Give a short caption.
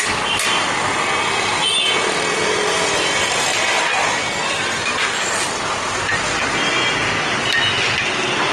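A metal ladle knocking and scraping against a large aluminium pot as a batch of rice is turned over.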